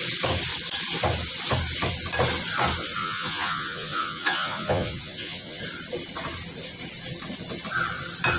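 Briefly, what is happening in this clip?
Ridge gourd and potato pieces frying with poppy seed paste in a kadai, a steady sizzle. A spatula stirs and scrapes against the pan, making frequent sharp clicks.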